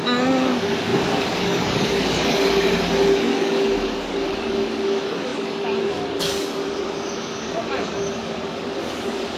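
Street traffic noise with a city bus's engine running close by, a steady hum with a deeper rumble building about three and a half seconds in, and a brief sharp hiss about six and a half seconds in.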